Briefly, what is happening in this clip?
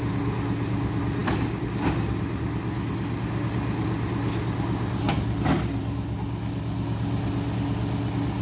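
Concrete pump truck's engine idling steadily, with a few short sharp knocks over it.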